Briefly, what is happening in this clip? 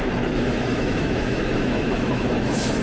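Double-stack container freight train rolling across a steel trestle bridge.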